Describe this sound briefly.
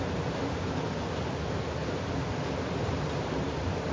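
Steady, even rushing of water, unbroken throughout, from a flood-swollen landscape.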